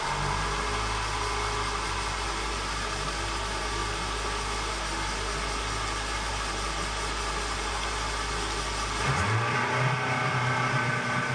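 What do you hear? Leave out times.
Yamaha 115 outboard motor running at low speed with the boat under way.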